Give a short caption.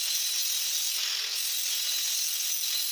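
Handheld angle grinder running steadily with its disc against an old rusty steel hinge, grinding off the rust.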